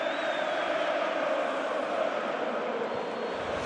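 Steady noise of a large football stadium crowd, a dense, unbroken mass of voices, with a faint high whistle in the first second.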